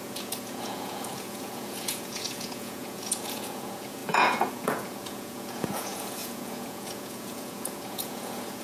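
Lemon halves being twisted by hand on a metal citrus reamer, with faint squishing and scraping. One sharp knock comes about halfway through, followed by a couple of lighter clicks.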